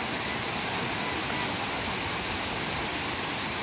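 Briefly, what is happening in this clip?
Waterfall and the mountain creek below it rushing over mossy boulders: a steady, unbroken rush of water.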